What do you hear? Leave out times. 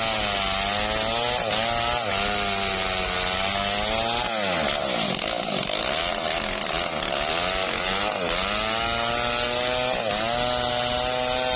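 Stihl two-stroke chainsaw running at full throttle while cutting through a teak log.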